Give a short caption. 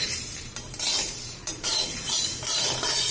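A flat metal spatula scraping around a dry metal kadhai in repeated strokes, stirring whole spices as they dry-roast without oil. The coriander, cumin and mustard seeds and peppercorns rattle and scrape over the metal.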